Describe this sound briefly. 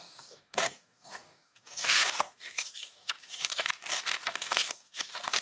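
Trading cards in clear plastic holders being handled and swapped close to the microphone.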